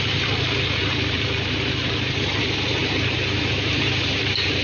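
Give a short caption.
Very hot clarified butter poured in a stream onto semolina, sizzling and fizzing in a steady hiss as it hits the flour; the butter is hot enough to boil on contact.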